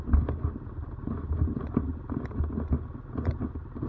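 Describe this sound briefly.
Dirt bike engine running while being ridden, its pitch rising and falling with the throttle, with frequent clattering knocks.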